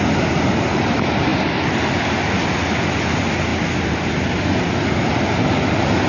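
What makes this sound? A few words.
ocean surf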